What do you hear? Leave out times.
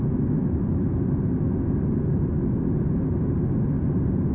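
Steady cabin noise inside a Boeing 737 MAX 8 in flight: a low, even rush of airflow and CFM LEAP-1B engine noise, with a few faint steady tones above it.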